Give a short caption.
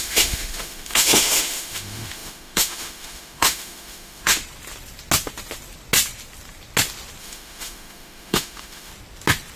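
Machete chopping a dry dead branch into firewood.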